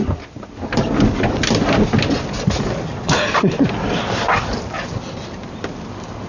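Heavy aircraft service door on a Boeing 727 being unlatched and swung open: a string of separate clunks and knocks over about five seconds, with a short pitched creak about three seconds in, then quieter.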